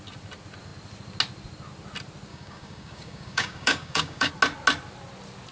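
Pliers clicking on a bamboo pole joint as it is being tied: one sharp click, then a quick run of six sharp clicks, about four a second.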